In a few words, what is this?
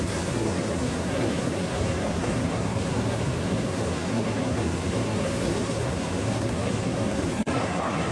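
boat engine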